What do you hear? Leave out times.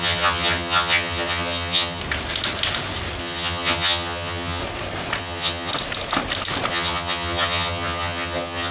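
A whiteboard being wiped clean.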